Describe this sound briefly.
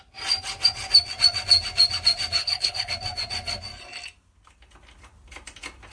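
A flat metal bracket strip clamped in a bench vise, worked by hand.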